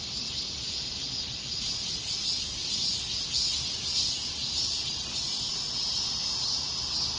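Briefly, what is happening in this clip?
Cicadas singing in chorus: a steady, shrill, high-pitched drone that pulses in places.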